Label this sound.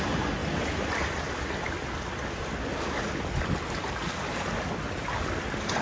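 engine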